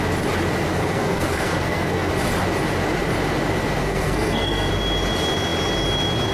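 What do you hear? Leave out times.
Inside a city bus driving on wet streets.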